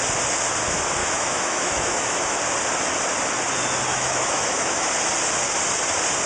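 Steady, even outdoor background hiss with no distinct sounds in it.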